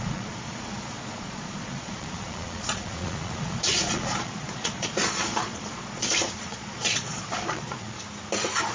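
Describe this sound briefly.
A metal spatula scraping and knocking against an aluminium pot as chicken pieces are stirred and sautéed, with a light sizzle underneath.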